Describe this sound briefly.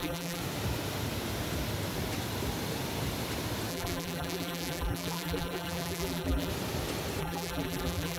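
Steady, unbroken rush of falling water from a waterfall.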